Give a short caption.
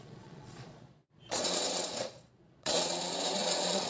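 Electric blender run in about six pulses, grinding garlic with chili, salt and spices into a paste. Each pulse is a motor whine that climbs as it spins up and sinks as it slows, and the last pulse is the longest. A few clicks and knocks come first.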